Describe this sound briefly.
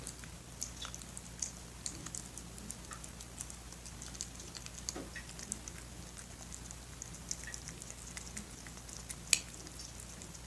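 Cat eating chunks of chicken: faint, irregular wet chewing and licking clicks.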